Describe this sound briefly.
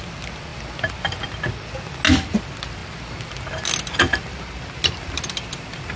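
Metal clanks and clinks of a lug wrench, with a bar fitted on the back of it for leverage, going onto and working a car wheel's lug nuts to break them loose. A few sharp clanks.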